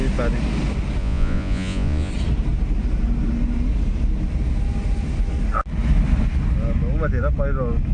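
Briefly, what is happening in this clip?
Steady low rumble of a car driving on a wet road, heard from inside the cabin: engine and tyre noise with a hiss of spray.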